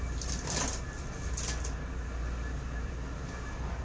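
Brief rustling of items being handled as someone reaches down, twice in the first two seconds, then only a low steady hum.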